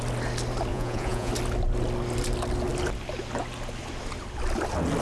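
Kayak being paddled: the double-bladed paddle dipping and splashing with each stroke, and water washing along the hull as it moves.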